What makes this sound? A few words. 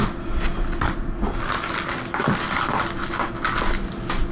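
foil wrapper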